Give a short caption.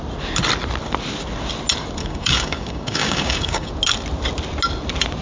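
Hands working loose soil and turf back into a dug patch.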